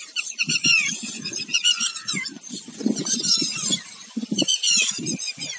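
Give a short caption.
Many birds chirping and twittering at once, a dense chorus of short, falling calls, over low, uneven rumbling.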